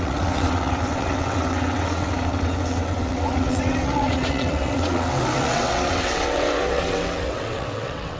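Two drag cars, an XW Falcon and a VL Calais Turbo, running loudly at the start line. About five seconds in they launch, their engines rising in pitch as they accelerate away down the strip, and the sound fades near the end.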